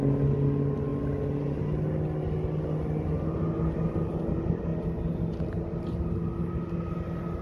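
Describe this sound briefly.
An engine speeding up.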